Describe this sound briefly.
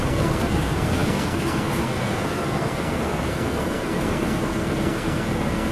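Cabin noise of a NABI 416.15 transit bus under way: the Cummins ISL9 diesel's steady drone and hum, with tyre hiss from the wet pavement.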